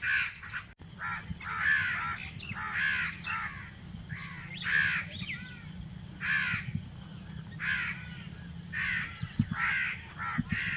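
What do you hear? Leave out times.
House crows cawing.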